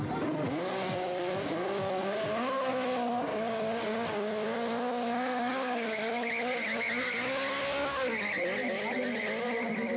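Sport motorcycle doing a burnout: the engine held at high revs while the rear tyre spins and squeals on the asphalt. The revs drop briefly about eight seconds in, then climb again.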